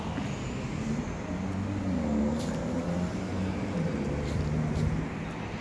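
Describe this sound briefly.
A car driving past on the street.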